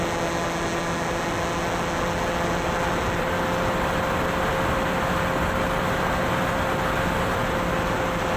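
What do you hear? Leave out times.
Electric motor and propeller noise of an FPV model aircraft, picked up by its onboard camera: a steady whine held at one pitch over a constant rush of wind noise.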